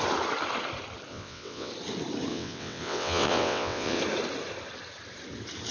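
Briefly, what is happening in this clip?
Small sea waves washing onto the shore.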